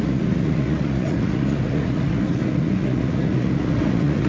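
Steady low cabin rumble of a Boeing 737-800 in flight, the engines and airflow heard from inside the passenger cabin.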